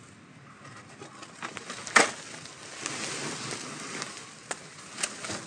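A cut cedar log being heaved up and dragged over dry forest litter: one sharp crack of wood about two seconds in, then rustling and scraping of needles and twigs, with a few smaller snaps near the end.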